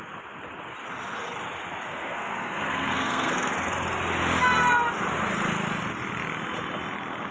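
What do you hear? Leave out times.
Road traffic on a flyover.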